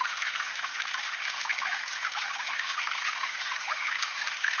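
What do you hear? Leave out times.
Gentle stream trickling and babbling steadily, a constant rush of water with fine splashing detail.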